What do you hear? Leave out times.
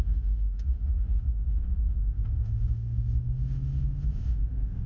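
Cabin sound of a 2016 Chevrolet Silverado 1500 pickup being driven: a steady low road rumble under the engine note.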